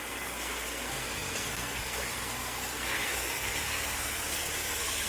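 Potatoes, tomatoes, green chillies and vegetable stems sizzling steadily in spiced oil in a frying pan, with a low steady hum underneath.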